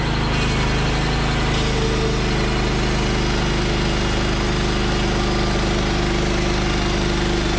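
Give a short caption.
Gas engine of a Woodland Mills portable bandsaw sawmill running steadily.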